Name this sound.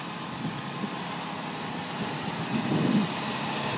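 fire engine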